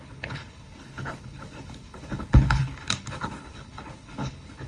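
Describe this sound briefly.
Paper and stationery being handled for a scrapbook journal: irregular soft rustles, scrapes and light taps, with a handful of sharper clicks and knocks spread through.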